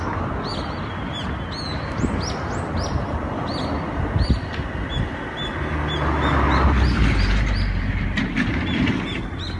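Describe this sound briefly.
JR KiHa 40-series diesel railcar approaching along the line.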